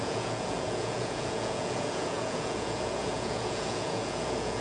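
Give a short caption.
Glassblowing glory hole furnace running while a piece on a punty rod is reheated in it: a steady rushing noise with a faint hum, unchanging throughout.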